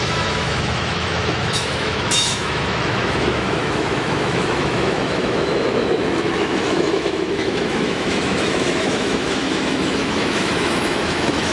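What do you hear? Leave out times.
Passenger cars of an excursion train rolling past at speed: a steady rumble of wheels on rail with a running clickety-clack of wheels over the rail joints.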